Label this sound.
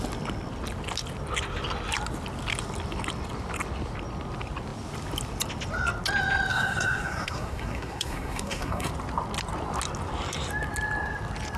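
rooster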